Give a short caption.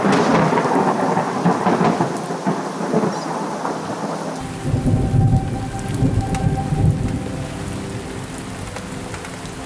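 Thunder in a rainstorm.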